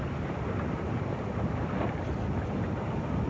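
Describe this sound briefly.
Steady low rumble of a tow boat's motor running, mixed with wind buffeting the camcorder microphone.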